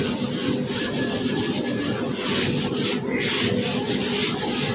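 A handheld whiteboard eraser rubbed back and forth across a whiteboard, wiping off marker writing.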